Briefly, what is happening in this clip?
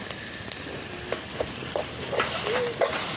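Onions, tomato and dried red chillies sizzling in oil in an aluminium kadai while a steel spoon stirs and scrapes against the pan.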